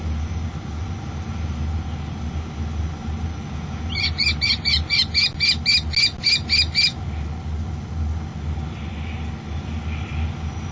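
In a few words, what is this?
kestrel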